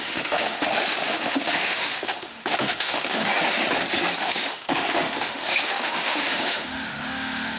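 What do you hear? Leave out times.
Shovels scraping and gravel clattering as it is shovelled into a cart.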